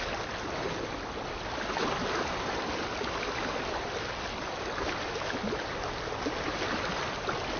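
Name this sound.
flowing water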